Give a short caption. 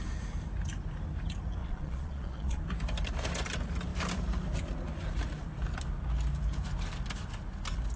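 Takeout food packaging rustling and crinkling with many sharp crackles while it is handled, over a steady low rumble.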